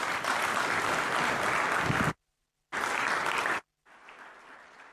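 Audience applause filling a large hall. It is cut off abruptly about two seconds in, comes back for about a second, then cuts off again, leaving only faint, fading room noise.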